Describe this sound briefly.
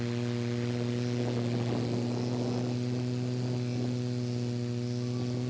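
Multirotor drone's motors and propellers humming steadily as it hovers and drifts, picked up by its own onboard camera.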